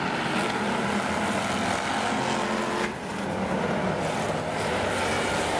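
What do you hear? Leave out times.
Several demolition race cars' engines running hard together around an oval track, their engine notes rising and falling as they pass.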